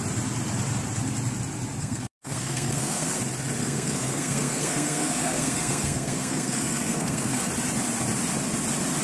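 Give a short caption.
Motorcycle engine of a tricycle (motorcycle with sidecar) running steadily under way, with road and wind noise on the microphone.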